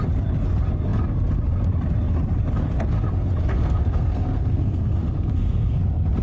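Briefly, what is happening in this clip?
Inside the cabin of a small Subaru hatchback driven along a rough, unsurfaced lane: a steady low rumble of engine and tyres, with scattered knocks and rattles from the bumpy track.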